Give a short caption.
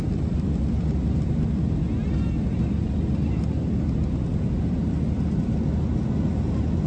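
Cabin noise in a Boeing 737-800 during the takeoff roll and liftoff: its CFM56-7B turbofans at takeoff thrust with runway rumble, a loud, steady, deep noise.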